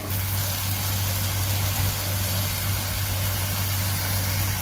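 Steady low hum with a faint even hiss; no distinct event.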